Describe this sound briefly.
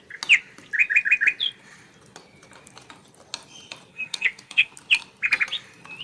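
Small birds chirping.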